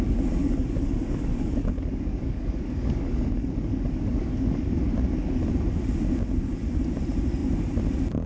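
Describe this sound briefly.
Steady wind rumble on the microphone of a GoPro Hero Session riding on a road bike at speed in a cycling bunch.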